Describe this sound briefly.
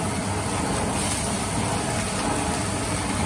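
Rice noodles stir-frying in a wok over a high gas burner: a steady rush of flame and sizzling.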